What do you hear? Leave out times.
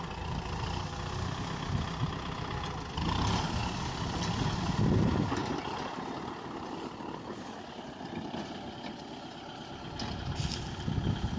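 Kubota M6040SU tractor's diesel engine running steadily as the tractor drives over rough ground towing a trailer, with a few brief louder swells.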